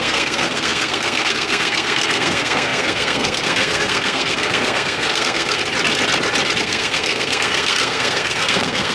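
Ilyushin Il-14T's left engine, a Shvetsov ASh-82T radial, running steadily during a ground run.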